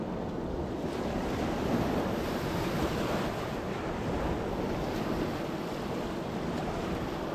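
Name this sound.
wind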